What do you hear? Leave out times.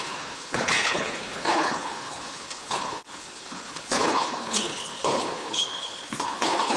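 Tennis rally on an indoor hard court.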